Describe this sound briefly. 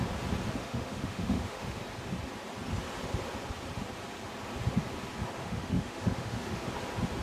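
Wind buffeting the microphone in uneven low gusts.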